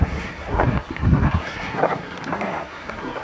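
Footsteps on a dirt forest trail with rustling from a handheld camera, as a hiker walks uphill. A few short, faint voice sounds come through.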